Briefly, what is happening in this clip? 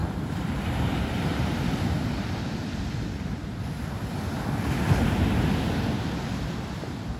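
Sea surf breaking on the beach.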